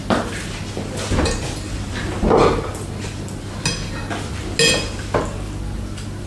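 A metal fork clinking and knocking against a plate of food several times, with the sharpest ringing clink about four and a half seconds in.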